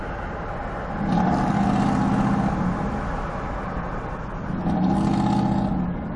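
A car driving, heard from inside the cabin: steady road noise with engine sound that swells twice, each time for a second or two, as the car picks up speed.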